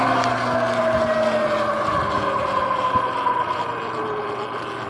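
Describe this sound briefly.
Sur-Ron electric dirt bike under way, its motor and drive whining in pitch that rises and falls with speed, over wind noise on the microphone.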